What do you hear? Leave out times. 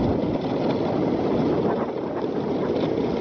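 Longboard wheels rolling fast over a concrete sidewalk: a loud, steady rolling noise with occasional short clicks as the wheels cross the sidewalk seams.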